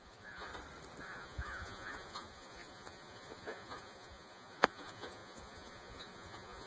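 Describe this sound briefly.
Meltwater and bits of ice dripping off rime-coated pine branches as the ice melts in sunshine: scattered light ticks.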